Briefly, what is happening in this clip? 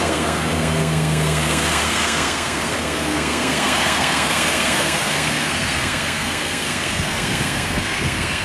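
Diesel multiple unit running along the platform, its underfloor diesel engine droning low with rises in engine note, over steady wheel and rail noise.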